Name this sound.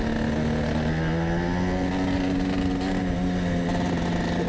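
scooter engine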